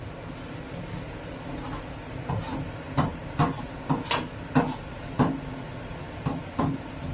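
Metal spatula scraping and knocking against a wok while stir-frying. About a dozen quick strokes start about one and a half seconds in, over a steady hiss.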